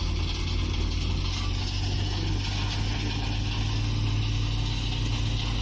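Diesel engine of a Tata Signa 5525.S tipper truck running steadily while its hydraulic hoist raises the tipper body to dump crushed stone, a constant low hum with no breaks.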